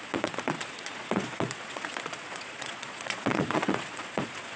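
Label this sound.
dripping water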